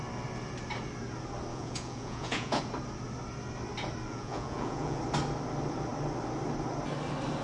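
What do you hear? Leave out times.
Monarch engine lathe: a few sharp clanks as its controls are set.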